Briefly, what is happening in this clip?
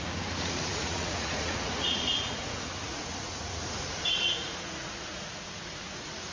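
Steady background traffic noise, with several short high-pitched beeps standing out above it.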